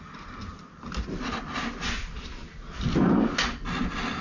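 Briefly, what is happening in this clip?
Utility knife blade scoring and cutting along a traced outline in the MDF edge of a door: irregular scraping strokes of the blade across the board.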